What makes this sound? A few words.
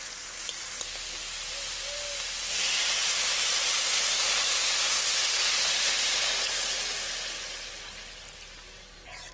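frying food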